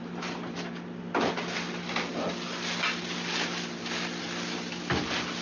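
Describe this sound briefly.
Rummaging in a freezer.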